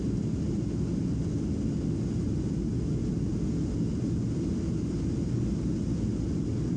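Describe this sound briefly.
Steady low rumble inside the cabin of a Boeing 737-700 on approach: its CFM56 jet engines and the rush of air over the extended flaps, unchanging throughout.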